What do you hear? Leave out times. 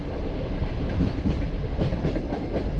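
Passenger train car running at speed, its wheels clicking and clattering over the track over a steady rumble of rolling noise.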